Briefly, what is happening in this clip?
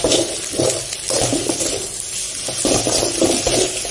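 A slotted metal spatula scraping and stirring scrambled egg around a metal kadai, stroke after stroke, over a steady sizzle of frying. The egg is being fried until it breaks into dry crumbles.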